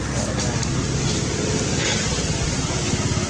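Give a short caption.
A motor vehicle engine running steadily close by: a low hum with a fast flutter.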